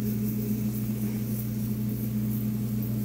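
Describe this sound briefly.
A steady low hum, two pitches held unchanged, over a faint hiss.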